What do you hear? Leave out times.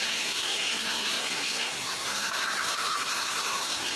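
Teeth being brushed with a manual toothbrush: a continuous wet scrubbing of the bristles, with a few louder stretches.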